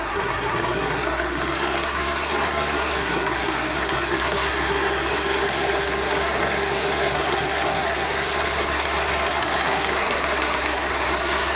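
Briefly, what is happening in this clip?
Zetor ZTS 16145 tractor's diesel engine running hard under load as it pulls through loose dirt, with a steady whine above the engine note.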